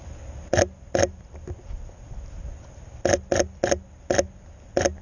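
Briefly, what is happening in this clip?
Sony A7 III camera shutter clicking as single frames are taken.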